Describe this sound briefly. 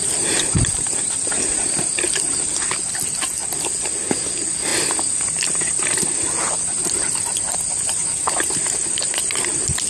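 White Jindo puppy making short grunts and snuffles while begging for treats, among scattered small clicks, over a steady high-pitched hiss.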